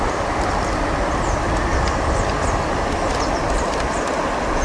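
Steady rushing hiss of flowing river water, with a few faint high bird chirps and one sharp click just after the start.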